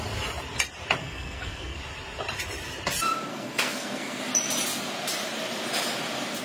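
Factory noise with scattered metal clinks and knocks. From about halfway in, a roll of sheet steel rolls across a concrete floor as it unrolls, a steady rolling rumble broken by occasional clanks.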